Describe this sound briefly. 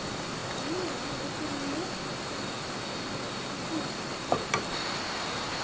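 Steady sizzling hiss of pork slices grilling over a charcoal fire and of prawns cooking in a wok.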